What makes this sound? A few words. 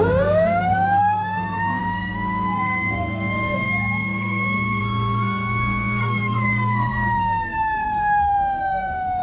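fire truck siren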